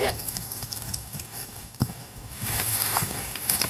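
A pony's hooves thudding softly on grass turf as it is ridden across the field, with one sharper thump about two seconds in.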